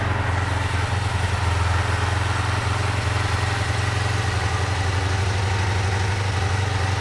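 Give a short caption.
A 2009 Kawasaki Ninja 500R's parallel-twin engine idling steadily.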